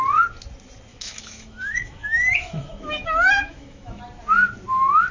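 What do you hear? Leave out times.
Clear whistling in three short runs, each made of quick dipping and rising whistled glides.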